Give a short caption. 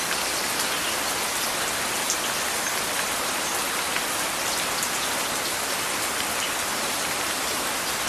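Steady rain falling: an even hiss dotted with faint ticks of single drops.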